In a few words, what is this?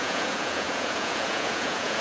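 rain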